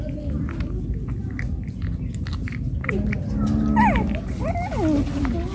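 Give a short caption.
Newborn puppy suckling from a baby bottle, with steady small wet sucking and smacking clicks. It gives a few short whining calls.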